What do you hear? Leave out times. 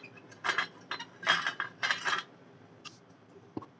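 Needle-nose pliers and a soldering iron clinking and scraping on a circuit board while a capacitor is heated and pulled off.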